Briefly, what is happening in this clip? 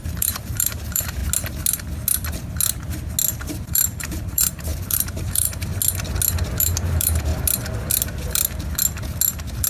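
Ratchet wrench clicking as a spark plug is worked loose from the Mazda RX-8's rotary engine.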